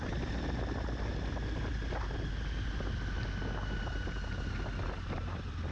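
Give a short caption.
Triumph Speed Triple 1050's inline-three engine running under a rider on the move.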